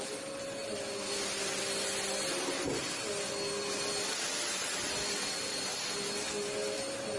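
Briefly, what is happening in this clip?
Upright vacuum cleaner running steadily as it is pushed over a rug, sucking up glitter and confetti.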